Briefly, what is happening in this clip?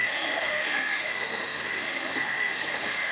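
Electric hand mixer running steadily at speed, its beaters whipping boiled potatoes in a pot, a constant wavering motor whine over a rough churning noise.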